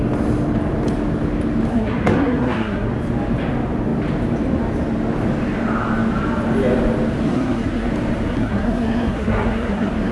Haymarket NSW, Australia - UTS Library stairwell
Recorded on an Olympus LS-12
13 May 2015